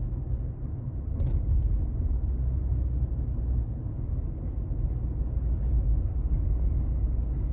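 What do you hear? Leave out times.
Pickup truck driving through town, heard from inside the cab: a steady low engine and road rumble.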